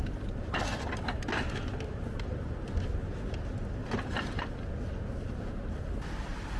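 Steady restaurant and street background noise, broken by a few short clinks or knocks. The loudest comes about one and a half seconds in and a close pair about four and a half seconds in.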